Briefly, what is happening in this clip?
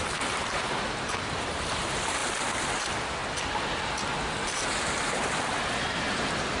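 Sea waves washing on a shore with wind, a steady rushing noise that swells now and then.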